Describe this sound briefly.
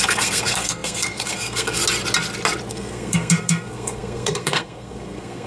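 Wire whisk stirring and scraping against a stainless steel saucepan of heating milk and cream, whisking in cinnamon.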